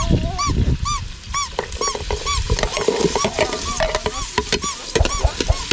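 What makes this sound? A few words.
dog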